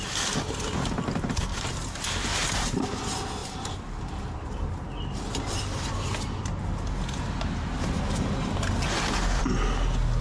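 Hands and sleeve rustling and scraping against parts in a diesel engine bay, with a few sharp clicks, while the fuel filter housing's heater plug is worked loose. A steady low hum runs underneath.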